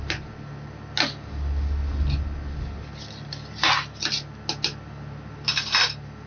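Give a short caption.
Clicks, taps and scrapes of stainless utensils on a steel ice-cream cold plate: a spatula scraping up ice cream rolls, a glass cup set down on the plate, and tongs tapping as the rolls are lifted into the glass.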